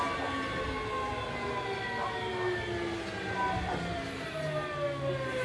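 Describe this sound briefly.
Kintetsu 7000 series train's Mitsubishi GTO VVVF inverter whining in several tones that fall steadily in pitch, over a rumble of running noise. The falling whine is the sign of the train slowing down under braking.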